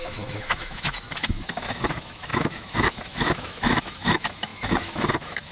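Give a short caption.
Japanese pull saw cutting across a wooden tenon shoulder in long rasping strokes.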